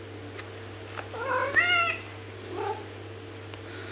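A cat meowing twice: one longer call that rises and falls in pitch about one and a half seconds in, then a short one.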